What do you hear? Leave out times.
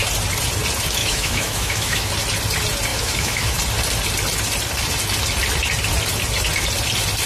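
Cornflour-battered chicken leg pieces shallow-frying in hot oil over high heat: a steady sizzle thick with fine crackling.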